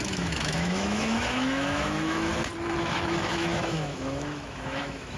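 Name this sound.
car engine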